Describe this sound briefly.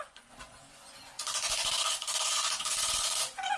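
Steel wood chisel scraping and paring wood out of a lock mortise in a door edge: repeated short rasping strokes with squeaky tones and a few sharp knocks, sped up by fast-forward.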